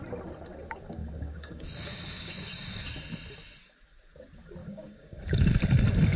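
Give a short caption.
Scuba diver breathing underwater through a regulator.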